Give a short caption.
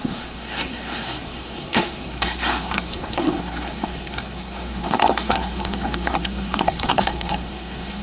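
Scattered clicks, taps and light rustling of hands handling things at a desk, in clusters, over a faint steady low hum.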